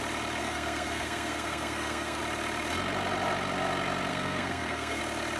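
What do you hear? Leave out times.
Kubota B7800 compact tractor's diesel engine idling steadily.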